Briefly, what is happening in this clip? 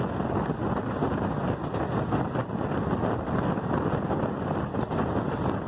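Steady running noise of a moving train heard from on board, with wind rushing over the microphone.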